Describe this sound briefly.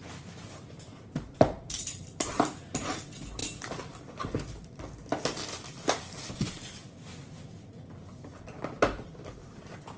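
Trading-card packaging being handled.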